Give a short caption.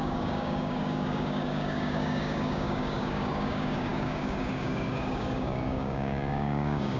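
Mopeds riding in a close pack at about 25 km/h: the small engine of the moped carrying the camera runs steadily close up.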